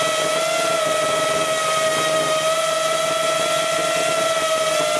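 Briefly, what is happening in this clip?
Motors and propellers of a DC5 FPV freestyle quadcopter whining in flight, heard from the camera on board.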